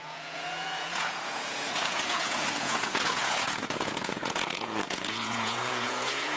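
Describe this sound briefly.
Rally car engine at full throttle passing on a stage road, revving up, dropping in pitch at each gear change and climbing again.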